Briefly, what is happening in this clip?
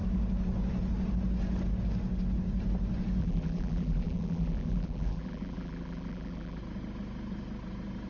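Car engine and road noise while driving.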